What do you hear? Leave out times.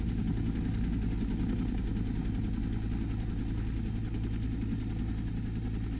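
Helicopter close by.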